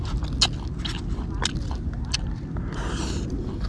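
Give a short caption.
A person eating with chopsticks from a styrofoam food box: scattered chewing and small clicks of the chopsticks against the box.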